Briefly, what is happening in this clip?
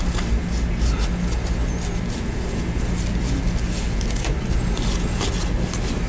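Trading cards being handled.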